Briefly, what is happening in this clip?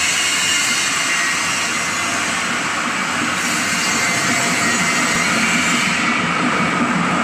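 Plastic screw conveyor running: its electric gear motor and turning screw give a steady mechanical whir with a strong hiss.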